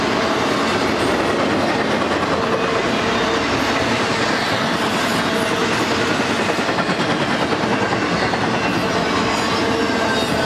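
Intermodal freight cars, trailer flats and double-stack well cars, rolling past at speed: a steady, loud rumble and clatter of wheels on rail, with a faint wheel squeal coming and going.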